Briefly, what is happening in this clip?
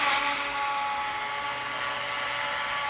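500-size radio-controlled Bo 105 scale helicopter with a four-blade main rotor in flight: a steady, several-pitched mechanical whine over a rushing rotor sound.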